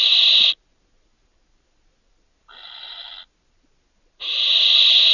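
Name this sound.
barn owl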